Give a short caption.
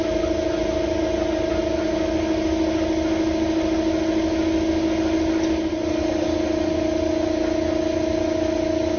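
Air compressor motor running with a steady hum, its pitch stepping slightly a few times.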